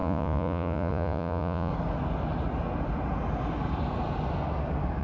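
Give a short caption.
Delta QFR1212GHE 120 mm 12 V cooling fans running steadily with an even whoosh of moving air, turned down toward the lowest speed of their PWM controller.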